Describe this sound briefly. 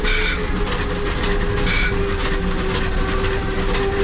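Shay geared steam locomotive running, heard from the cab: rapid, even exhaust chuffs with a steady wavering tone underneath.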